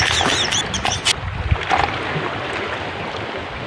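A man's voice for about the first second, then faint, steady noise of small waves washing over shore rocks, with wind on the microphone.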